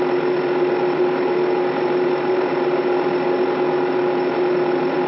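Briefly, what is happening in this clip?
Steady drone of a ship's machinery and ventilation, holding several constant hum tones at an even level.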